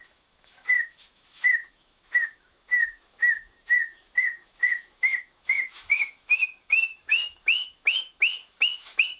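A man's mouth-whistled imitation of a male nhambu (tinamou) call, the kind used by hunters to lure the bird. It is a long series of about twenty short, clear whistled notes that come steadily faster and climb in pitch toward the end.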